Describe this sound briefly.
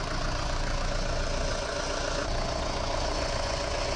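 Classic Mercedes-Benz W123 engine idling steadily, with its accessory drive belts running.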